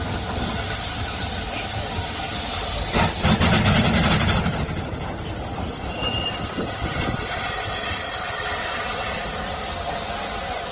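Rebuilt Merchant Navy class steam locomotive 35018 British India Line starting its train, with steam hissing from the cylinder drain cocks. About three and a half seconds in comes a brief loud burst of rapid exhaust beats as the driving wheels slip.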